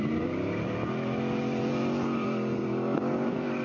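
Chevrolet Silverado pickup truck engine pulling as the truck accelerates, its pitch climbing in the first half second, then holding with a slight dip and rise near the end.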